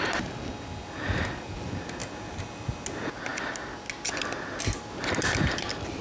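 Scattered light metallic clicks and small rattles of head-bolt washers and bolts being dropped and set into a motorcycle engine's cylinder head, with a brief cluster of louder clicks near the end.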